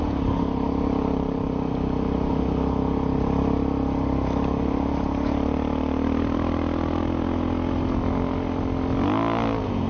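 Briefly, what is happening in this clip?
Suzuki DRZ400SM single-cylinder motorcycle engine running under way on a dirt road.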